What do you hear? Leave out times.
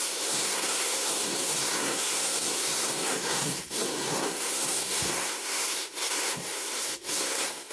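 Fingers scratching and rubbing the fabric cover of a cushion in a fast run of strokes.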